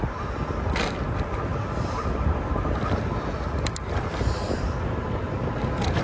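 Wind buffeting the microphone and road noise from a Yamaha YPJ-TC electric-assist bike riding along a paved street, heavy at the low end, with a couple of sharp clicks or rattles about a second in and near four seconds.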